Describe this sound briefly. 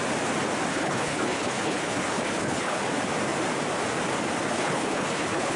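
Low, wide river waterfall and rapids: a high volume of water pouring over rock ledges and churning into white water, a loud, steady rush.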